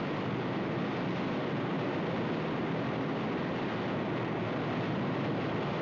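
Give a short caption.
Wind tunnel airflow.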